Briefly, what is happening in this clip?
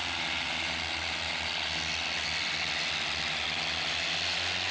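Several diesel tractor engines, Belarus 510s among them, running hard together under heavy load as a chain of tractors tries to pull a stuck, loaded trolley.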